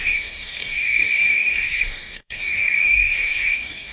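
Night insect chorus: a steady high trill with a lower trill that swells and fades about once a second. The track cuts out briefly about two and a half seconds in.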